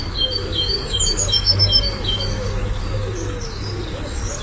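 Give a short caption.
Small songbirds chirping and singing.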